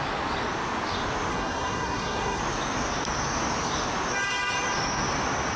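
Steady street and traffic background noise, with one short car horn toot about four seconds in.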